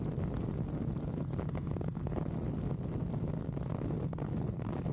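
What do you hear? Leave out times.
Motorcycle engine running at a steady cruise, its note holding even, under heavy wind noise on the microphone.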